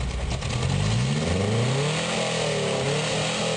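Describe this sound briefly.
Lifted Subaru wagon's engine revving up and down again and again as it crawls up a rock ledge, the pitch rising and falling with each blip of throttle.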